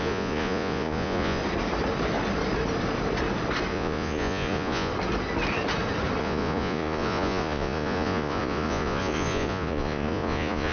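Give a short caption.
Vintage steel passenger coaches rolling past, their wheels clicking rhythmically over rail joints with a steady rumble.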